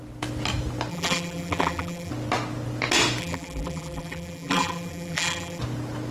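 Plastic Blu-ray keep case being handled: a run of light clicks and rattles as the disc is pressed back onto its hub, then sharper plastic snaps as the case is shut, the loudest about three seconds in and two more near the five-second mark.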